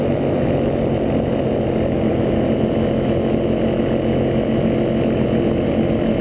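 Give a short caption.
Ultralight aircraft's engine and propeller running with a steady drone.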